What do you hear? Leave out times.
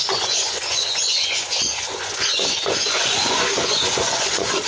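Beaten egg sizzling in hot oil in a steel wok.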